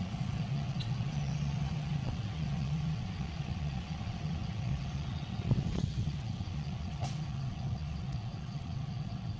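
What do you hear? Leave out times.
A steady low mechanical drone, like an engine running.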